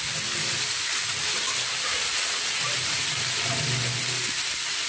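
White gongura (roselle) leaves sizzling in a hot pan with no oil: a steady, even hiss.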